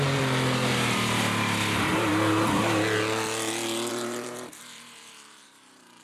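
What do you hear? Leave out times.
Classic rally cars, among them a classic Mini, driven hard past the microphone one after another, engines revving up and dropping back through gear changes, with some tyre squeal.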